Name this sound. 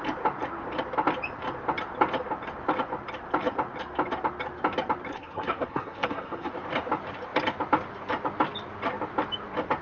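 engine hoist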